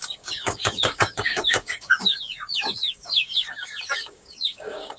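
Young chicks cheeping in short, repeated falling chirps, with scattered soft clicks and scrapes from a plastic spoon stirring wet feed mash in a plastic bucket.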